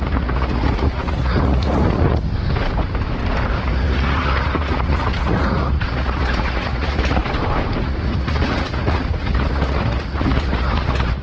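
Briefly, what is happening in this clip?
Downhill mountain bike descending at speed over loose gravel and rocky, stone-paved track, heard from an on-bike camera: constant low rumble of wind buffeting and tyre noise, with rapid, irregular clatter and knocks from the bike over rough ground.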